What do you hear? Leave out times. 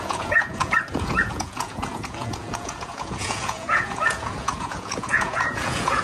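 Hooves of a group of horses clip-clopping on a concrete street as they walk, with voices in the background.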